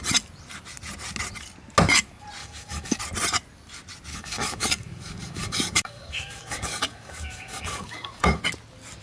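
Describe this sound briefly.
Cleaver slicing raw pork on a wooden chopping block.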